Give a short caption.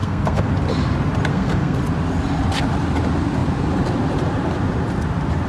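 A steady low vehicle engine rumble, with a few faint clicks from hands pulling at the door's fabric and net.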